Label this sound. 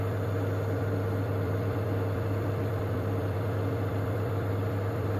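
tractor engine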